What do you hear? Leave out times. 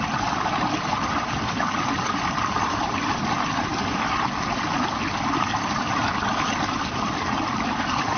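Stream water rushing over rocks: a steady, unbroken rush with no pauses or changes.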